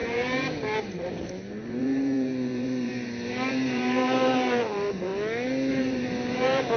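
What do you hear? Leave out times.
Snowmobile engine revving up and down as the throttle is worked through deep snow, with many rising and falling surges.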